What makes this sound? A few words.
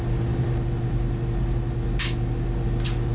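rummaging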